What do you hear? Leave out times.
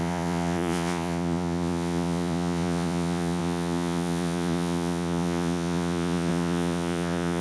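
Caterpillar 320D GC excavator's diesel engine running steadily under load while its bucket digs and scoops dirt.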